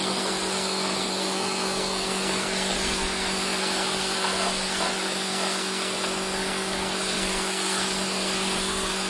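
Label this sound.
pressure washer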